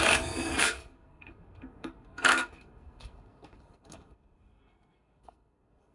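Cordless drill motor whining in two short bursts, one just after the start and a shorter one about two seconds in, followed by a few light clicks and knocks of metal handling.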